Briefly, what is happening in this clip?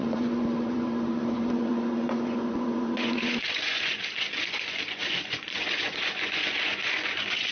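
Kitchen food-preparation handling sounds over a steady low hum.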